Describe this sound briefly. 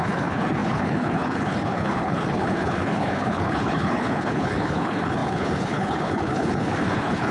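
High-pressure propane burner under a crawfish boil pot, running steadily with an even rushing noise.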